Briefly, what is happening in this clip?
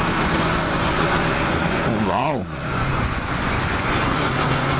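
Motorcycle engine running steadily under way in traffic, under loud road and wind noise.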